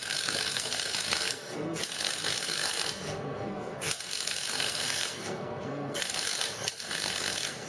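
MIG welder stitch-welding a galvanized steel repair panel: about six bursts of crackling hiss, each lasting a second or so, stopping and starting sharply between welds.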